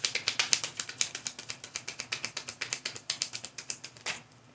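Tarot cards being shuffled by hand: a fast, even run of papery card clicks, about ten a second, that stops about four seconds in.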